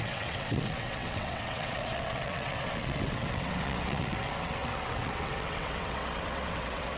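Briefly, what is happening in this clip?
2002 Freightliner Classic XL semi tractor's Cummins ISX 14.9-litre straight-six turbo diesel running as the truck drives off, its pitch rising several times as it pulls away.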